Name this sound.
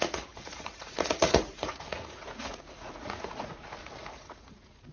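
plastic mailer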